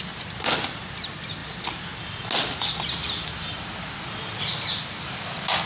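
Three sharp single impacts about two seconds apart, spaced out by longer gaps: a quarter guard's drill movements struck in unison.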